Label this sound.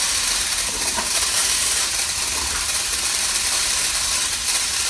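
spray gun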